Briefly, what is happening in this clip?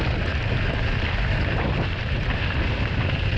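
Mountain bike ridden fast over a dirt and gravel trail, heard from a handlebar-mounted camera: wind buffets the microphone with a steady low rumble, over tyre noise on the loose surface and scattered knocks and rattles from the bike on rough ground.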